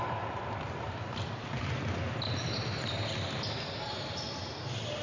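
Basketball game on a hardwood gym floor: players' sneakers squeaking and the ball bouncing as they run the court and shoot, over background voices of spectators. Short high squeaks come in several bursts from about halfway in.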